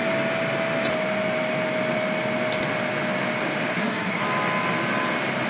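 Steady background hiss of the recording with a thin constant tone running under it, and two faint clicks, one about a second in and one about two and a half seconds in. No speech.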